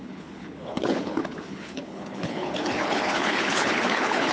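A tennis ball struck sharply with a racquet about half a second in, followed by a lighter hit, then crowd applause swelling for a couple of seconds and cutting off abruptly near the end.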